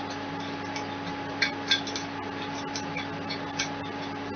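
Light, irregular clicks and taps of hands handling and setting down aluminium extrusions and frame parts of a 3D printer kit, over a steady faint hum.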